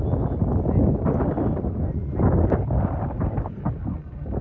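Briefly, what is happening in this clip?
Wind buffeting the microphone.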